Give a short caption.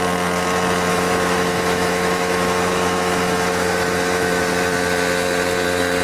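X-1 pocket bike's small two-stroke engine running at speed.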